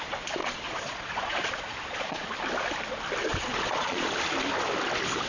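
Water sloshing and splashing as someone wades through a shallow stream, with scattered sharp snaps and crackles of twigs and dry leaves underfoot. It grows louder about four seconds in.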